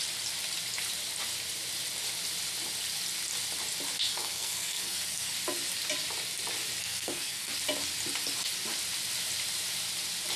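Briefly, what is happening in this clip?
Egg and chopped onion sizzling in oil in a frying pan over high heat, stirred and broken up with a spatula that now and then scrapes and knocks against the pan.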